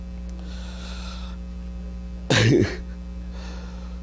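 A man's short, loud vocal burst about two and a half seconds in, between faint breaths, over a steady electrical hum in the sound system.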